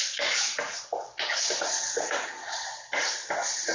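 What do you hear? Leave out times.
Wooden spoon stirring onion, bell pepper and garlic in a nonstick frying pan: irregular scrapes and taps against the pan, over a soft sizzle of the vegetables frying.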